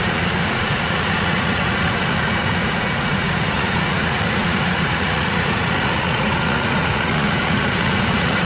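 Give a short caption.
Combine harvester running at work in wheat.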